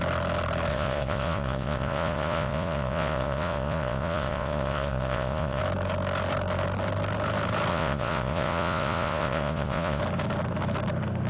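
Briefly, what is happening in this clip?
Quad bike (ATV) engine running very loud under the onboard microphone.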